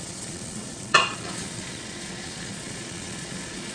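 Butter foaming and sizzling in a stainless pot as sliced mushrooms and shallots are tipped in from a bowl: a steady frying hiss, with one sharp clink about a second in.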